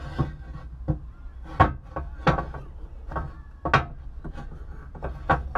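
Metal tongs knocking and scraping against an ingot mould as it is tipped over to release a freshly cast copper bar: a series of irregular sharp knocks with rubbing between them.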